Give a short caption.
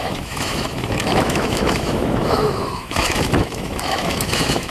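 Downhill mountain bike running fast over a dry, rocky dirt trail: wind buffeting the microphone, tyre noise, and the bike rattling with many short knocks over rough ground.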